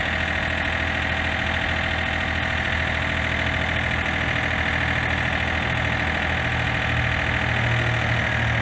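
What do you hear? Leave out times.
John Deere 4300 compact tractor's three-cylinder diesel running steadily while the front loader is raised and lowered, with a steady high whine over the engine note.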